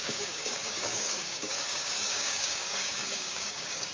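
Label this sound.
frying food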